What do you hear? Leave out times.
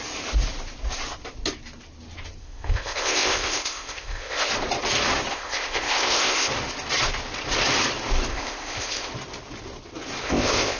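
Thin plastic wrapping film being pulled and gathered off a mattress, rustling and crinkling in irregular bursts, with a couple of soft knocks.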